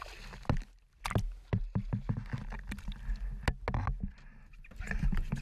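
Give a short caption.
Seawater sloshing and splashing around a camera held at the surface beside a boat, with many sharp knocks and a rough low rumble.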